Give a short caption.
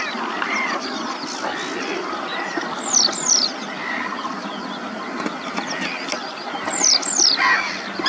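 Several wild birds calling.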